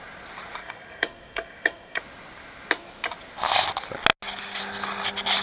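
Several light clicks of transceiver buttons and knobs being worked, then one loud switch click about four seconds in. A steady mains hum starts right after it: the Yaesu FL-2100 linear amplifier switched on, its power transformer humming.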